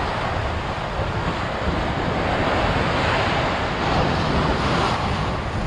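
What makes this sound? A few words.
ocean waves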